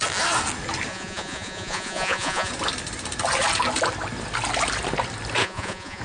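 Pond water trickling and splashing lightly, with a few brief soft knocks and rustles.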